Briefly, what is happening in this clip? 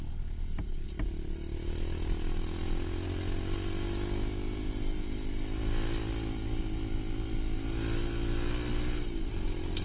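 Dirt bike engine running while it is ridden along a gravel trail, its pitch rising and falling with the throttle and gear changes.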